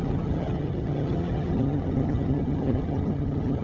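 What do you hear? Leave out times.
Steady low rumble inside the cabin of an Airbus A330-200 rolling along the runway after landing: engines and landing gear on the pavement heard together, with faint held engine tones over it.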